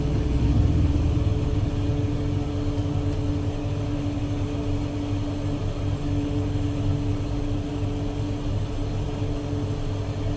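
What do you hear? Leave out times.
Revolving-hearth bread oven running: a steady machine hum with a constant tone over a low rumble.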